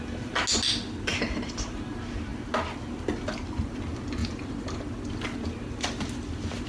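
A dog taking treats from a hand and chewing them: a handful of short, sharp clicks and smacks scattered through, the loudest a pair about half a second in, over a faint steady hum.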